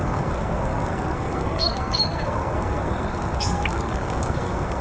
Criquebeuf-sur-Seine, France - High tide
The high tide on the Seine river is called Mascaret. It arrives on the river like a big wave. On the mascaret, every beach reacts differently. Here the sand and gravels make a lot of small bubbles.